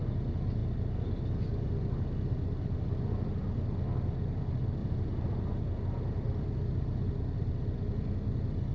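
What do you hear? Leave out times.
Steady low rumble of an idling vehicle engine, unchanging throughout.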